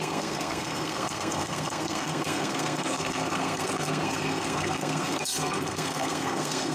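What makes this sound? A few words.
frying food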